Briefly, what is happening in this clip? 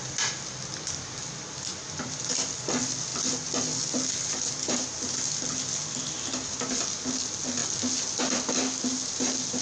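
Crumbled egg frying and sizzling in a steel pan, with a wooden spatula scraping and tapping against the pan over and over as it is stirred.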